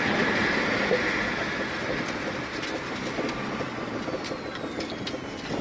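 Rally car heard from inside the cabin, off the throttle and slowing into a hairpin: the engine and road noise die away steadily, with a faint whine falling in pitch and a few light clicks.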